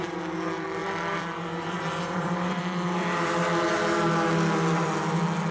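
A pack of import race cars racing around a paved oval, engines at full throttle. Their engine notes bend in pitch and swell loudest as two cars pass close about three and a half seconds in, then ease off.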